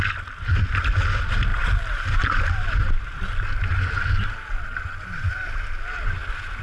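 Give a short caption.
Loud rushing whitewater of a flooded mountain creek, heard from a camera held at water level by a swimmer in the rapids, with a heavy low rumble and repeated splashing surges as the water breaks over the camera.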